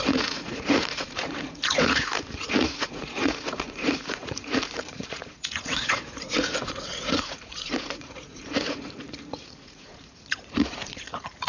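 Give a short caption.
A person biting and chewing carbonated ice cubes.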